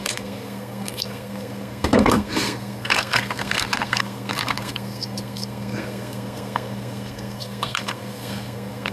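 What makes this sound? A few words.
hand tools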